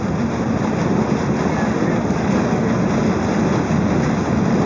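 A small boat under way, giving a steady drone of engine and water rushing past the hull.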